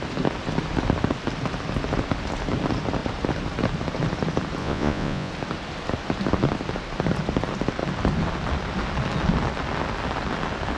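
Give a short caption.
Heavy monsoon rain pouring steadily, with close drops pattering sharply near the microphone.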